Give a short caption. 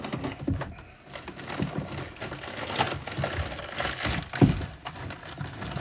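Plastic bubble mailer being handled and torn open along its pull-off tear strip: irregular crinkling and rustling of the plastic with a few sharp thumps.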